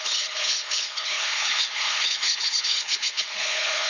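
Angle grinder with an ordinary grinding disc grinding rust off steel, baring the metal for welding: a gritty grinding noise that swells and eases in short strokes, with a steady whine underneath.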